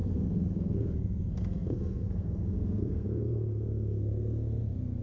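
Suzuki V-Strom 650XT's V-twin engine running at low speed as the bike moves off, its pitch rising in the second half as it accelerates. A single click about one and a half seconds in.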